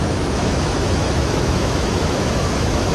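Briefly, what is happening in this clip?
Steady rushing roar of Victoria Falls, water plunging into the gorge.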